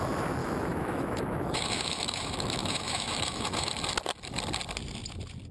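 Heavy wind rumble on the microphone of a GoPro riding a low-flying RC aircraft. About three and a half seconds in come a few sharp knocks as the aircraft hits the dirt, and after that it sits still on the ground with the wind still rumbling.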